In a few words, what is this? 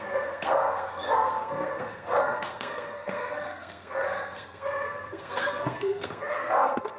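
puppy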